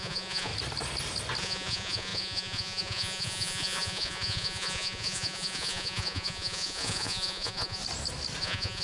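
An insect chirping in a steady, high-pitched pulse, about five chirps a second, over a low background rumble. A couple of sharp clicks come about three quarters of the way through.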